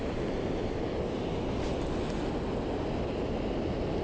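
Steady low rushing noise of wind buffeting the microphone, mixed with the flow of river water.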